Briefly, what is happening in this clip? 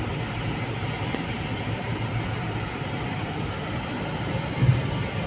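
Steady low rumble of a vehicle's engine and tyres, heard from inside the cabin as it drives slowly.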